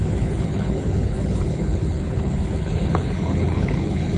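Cabin noise of an Airbus A321 taxiing: a steady low rumble from the idling jet engines and the airframe rolling over the taxiway, with a faint steady hum under it.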